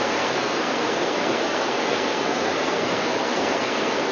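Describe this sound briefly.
Steady, even rushing noise with no distinct sounds standing out of it.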